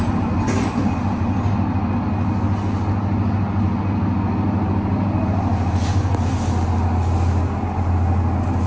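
Passenger lift doors closing, with a click about half a second in, then the lift car travelling with a steady low hum.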